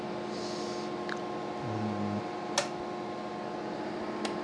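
Steady whir of a battery charger's cooling fan, with a few steady tones in it. A few sharp clicks fall over it, the loudest about three seconds in.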